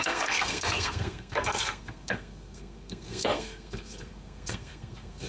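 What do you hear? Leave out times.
A kitchen knife cutting vegetables on a plastic cutting board.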